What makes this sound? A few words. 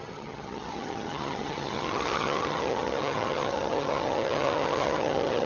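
car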